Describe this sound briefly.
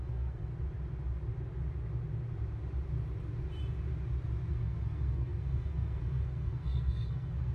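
Steady low background rumble.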